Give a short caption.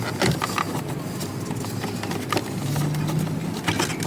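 A handful of sharp plastic clicks and knocks, spaced irregularly, as the Toyota Camry's dash trim around the instrument cluster is handled and pulled free.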